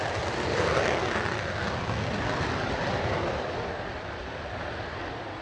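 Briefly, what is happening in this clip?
A Mitsubishi F-2 fighter's single General Electric F110 afterburning turbofan on the takeoff roll.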